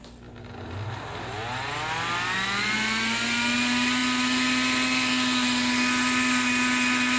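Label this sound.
blender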